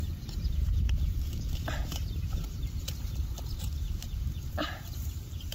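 A few short animal calls, about one every three seconds, over a steady low rumble of wind on the microphone, with a few faint clicks.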